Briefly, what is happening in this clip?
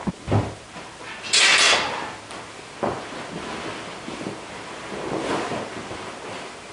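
A few light knocks.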